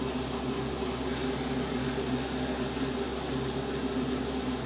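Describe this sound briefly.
Spray booth extraction fan running with a steady hum.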